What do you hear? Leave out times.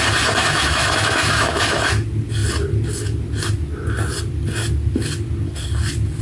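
Shaving brush working shaving-soap lather.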